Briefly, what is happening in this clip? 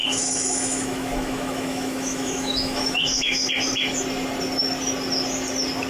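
Birds chirping and calling.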